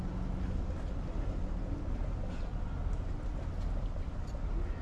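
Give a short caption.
A boat's engine running steadily under way, with water and wind noise.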